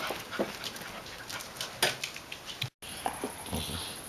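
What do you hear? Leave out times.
Golden retriever puppies playing, with scattered short clicks and knocks.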